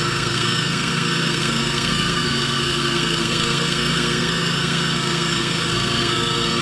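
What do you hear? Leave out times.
Scag zero-turn mower engine running steadily under load.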